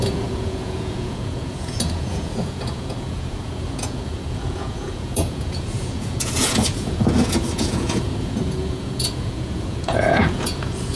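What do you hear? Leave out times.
Scattered small metallic clicks and clinks of valve springs, collars and keepers being handled and fitted on a Sportster Ironhead cylinder head.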